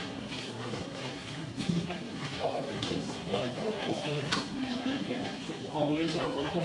Boone, NC, USA - A Quiz in Sanford Hall
The sounds of a quiz being taken.
23 September 2015, ~14:00